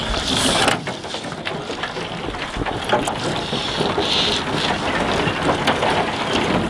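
Small boat pushing through thin skim ice: broken ice plates crackling, clinking and scraping along the hull, scattered sharp ticks over a steady rushing noise. This begins about half a second in, after a short moment of voices.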